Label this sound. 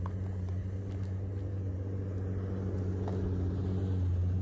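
wind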